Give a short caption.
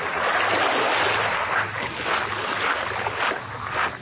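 Small waves washing up on a sandy beach at the water's edge.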